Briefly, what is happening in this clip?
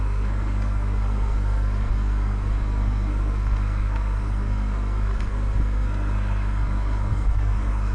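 Steady low background hum and hiss from the recording setup.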